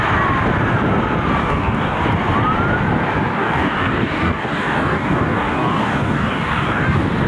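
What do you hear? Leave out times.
Fire-engine sirens wailing in slow, rising and falling glides, several overlapping, over a steady low rush of wind on the microphone and road noise.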